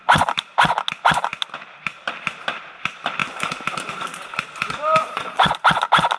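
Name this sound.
airsoft gun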